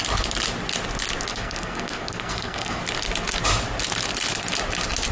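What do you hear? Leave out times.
Hands crumpling and crinkling candy wrappers, first a foil wrapper.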